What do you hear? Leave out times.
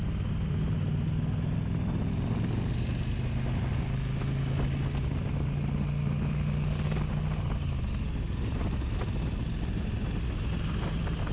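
Motorcycle engine running while riding, over a steady rushing noise.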